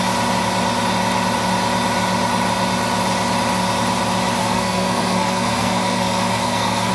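Steady mechanical hum of a running machine, with a single click just after the start.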